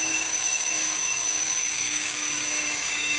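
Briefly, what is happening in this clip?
Handheld rotary tool with an abrasive bit grinding grooves into a steel axe head cut from a circular saw blade, a steady high-pitched whine.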